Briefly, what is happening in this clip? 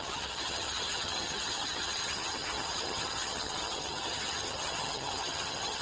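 Sandblasting: a steady, unbroken hissing rush of compressed air and abrasive.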